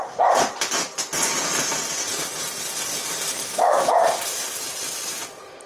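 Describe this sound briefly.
Stick-welding arc from a basic-coated LB52U electrode, crackling and hissing in several stretches.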